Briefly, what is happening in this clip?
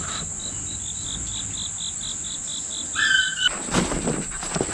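Insects chirping in the woods.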